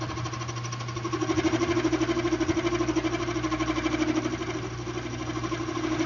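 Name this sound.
lathe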